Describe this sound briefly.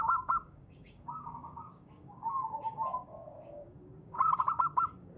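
Zebra dove (perkutut) cooing.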